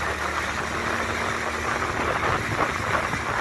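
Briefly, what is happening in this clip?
Steady rushing noise of riding along a road: wind and tyre noise.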